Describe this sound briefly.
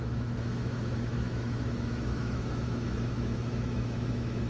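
Propeller airplane engine drone heard inside the cabin: a steady low hum of constant pitch over a wash of engine and air noise.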